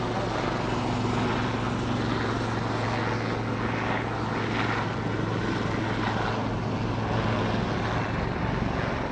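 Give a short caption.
Royal Navy Lynx helicopters flying a display pass, with the steady noise of their rotors and turbine engines over a constant low hum.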